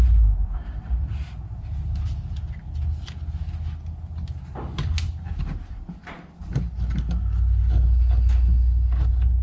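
Scattered light plastic clicks and rattles as a Dodge Ram TIPM circuit board is handled and fitted back into its black plastic relay housing, over a low steady hum that cuts out briefly around the middle.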